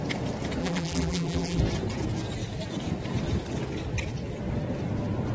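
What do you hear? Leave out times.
Wind buffeting the microphone of a camera resting on the pavement: an uneven low rumble, with faint scattered ticks and clicks.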